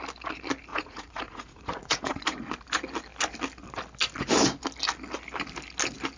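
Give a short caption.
Close-miked eating of spicy jjolmyeon noodles.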